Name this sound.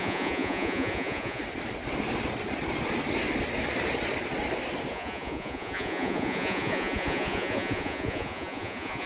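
sea waves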